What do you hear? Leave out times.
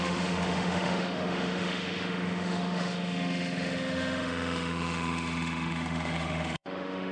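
1946 Aeronca 7DC Champion's four-cylinder Continental C-85 engine and propeller running loud at full power through the takeoff run and a close pass.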